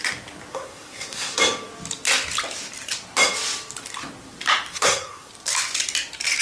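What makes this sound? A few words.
egg cracking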